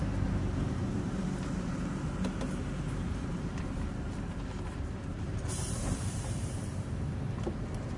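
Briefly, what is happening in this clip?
Truck diesel engine running at low speed, heard from inside the cab.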